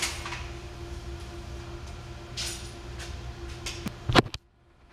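Sheet-metal clatter and clicks as a motor control center bucket is pulled out of its cubicle and handled, over the steady hum of energized switchgear. A loud metal knock comes about four seconds in, then the sound cuts off abruptly.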